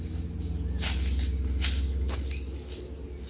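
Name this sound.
footsteps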